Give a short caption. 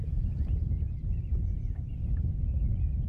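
Muffled, steady low rumble of water moving around a half-submerged action camera's housing, with faint scattered high squeaks above it.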